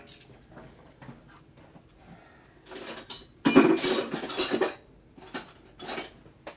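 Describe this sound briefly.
Metal hand tools clinking and clattering as they are rummaged through in a tool bucket while someone searches for a wrench. Scattered single clinks.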